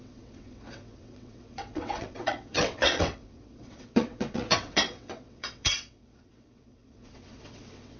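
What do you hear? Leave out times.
A metal cooking utensil stirring and scraping fried rice in a pan, with occasional sharp clanks against the pan.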